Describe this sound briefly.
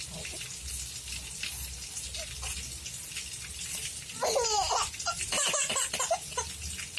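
Baby laughing.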